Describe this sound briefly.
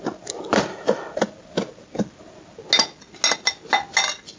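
Irregular clinks and taps of a metal spoon and a stainless-steel spice shaker knocking against each other and a glass bowl.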